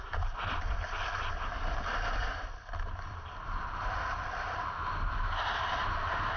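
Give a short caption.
Snowboard sliding down a groomed piste: a steady scraping hiss of the board's edges on the snow, with wind rumbling on the microphone.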